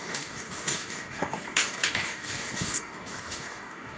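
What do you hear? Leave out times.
Sheet of origami paper rustling and being creased by hand, with a few crisp crackles and taps.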